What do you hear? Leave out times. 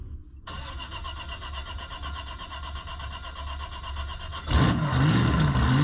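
Drag boat engine being started.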